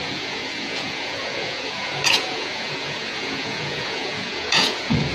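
A metal spoon clinks twice against ceramic plates while ground chicken is scooped onto a pita, about two seconds in and again near the end, over a steady background hiss.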